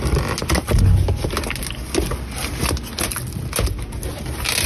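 Cardboard carton and plastic-wrapped packaging being handled and opened: a heavy thump about a second in, then several sharp clicks and a longer scraping rustle near the end.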